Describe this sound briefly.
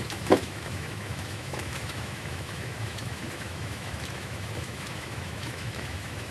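Heavy rain falling on the water and the raft.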